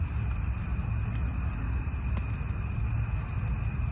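Steady chorus of crickets chirring in the night woods over a low rumble, with one sharp click about two seconds in.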